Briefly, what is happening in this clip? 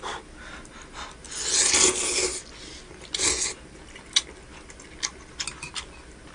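A person eating ramen noodles.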